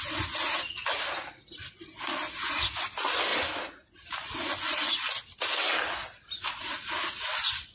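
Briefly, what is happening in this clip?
Hands rubbing, raking and crumbling fine dry powdery grit in a plastic tub, giving a rough, gritty hiss that swells and fades with each stroke.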